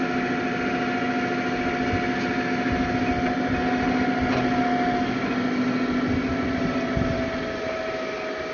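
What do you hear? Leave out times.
OMG MB225 double-shaft mixer running: a steady machine hum and whine from its drive.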